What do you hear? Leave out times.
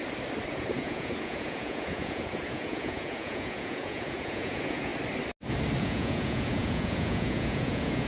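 Steady rushing noise of a waterfall.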